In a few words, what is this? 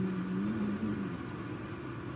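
wind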